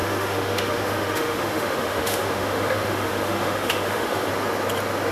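Eating by hand: a few small sharp clicks and soft squelches of fingers working food and of chewing, over a steady low hum and hiss.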